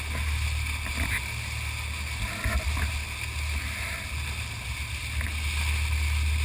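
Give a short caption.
Rushing water and splashing of a fishing boat's bow wave against a camera held at the surface, over a steady low rumble from the moving boat.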